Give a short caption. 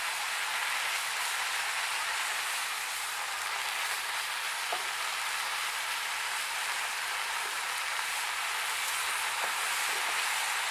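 Pumpkin shoots and leaves sizzling as they are stir-fried in a wok: a steady frying hiss, with a few light knocks of the wooden spatula and spoon against the pan.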